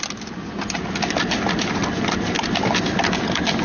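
A large deer, its head in through a car window, chewing and crunching feed pellets and nosing around. It makes a quick, irregular run of clicks and crunches over a snuffling rustle.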